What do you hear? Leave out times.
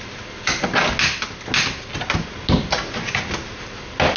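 Plastic retaining clips of a Tesla Model 3 trunk lid trim panel snapping loose as the panel is pried off with a plastic pry tool: a series of sharp snaps and clicks, some single and some in quick clusters, with quieter gaps between. The snapping is the clips releasing, not the panel breaking.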